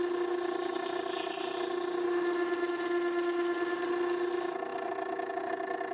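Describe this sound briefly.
Makita 9820 electric water stone grinder running with a steady hum while a chisel's bevel is ground freehand on the wet wheel.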